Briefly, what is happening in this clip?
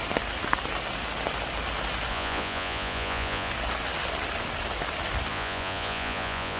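Spring rain falling on a pond of broad lotus leaves.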